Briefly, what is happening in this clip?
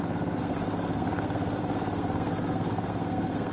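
Old 8 hp diesel engine running steadily while it drives a rice mill.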